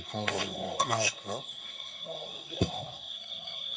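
A woman talking, over a steady high-pitched insect drone, with a single clink of a metal spoon against the cooking pot about three seconds in.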